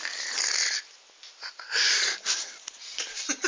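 Breathy, wheezing gasps of stifled laughter that break into rapid, rhythmic laughing near the end.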